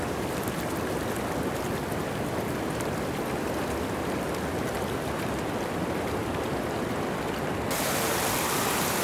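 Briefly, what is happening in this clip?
Steady rush of a rocky mountain stream pouring over and between boulders.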